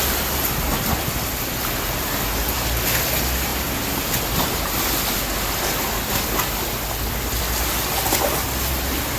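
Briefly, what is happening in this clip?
Wind rumbling on the microphone over a steady wash of choppy water.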